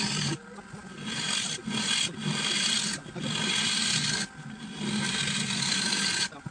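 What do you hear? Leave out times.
Wood lathe with a turning tool cutting a spinning wooden bowl with a clear resin inlay.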